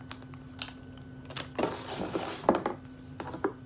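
Plastic lipstick tubes and their packaging handled in the hands: a string of small sharp clicks and light clatter, with a brief rustle about two seconds in.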